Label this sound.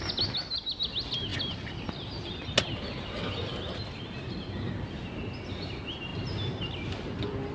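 stones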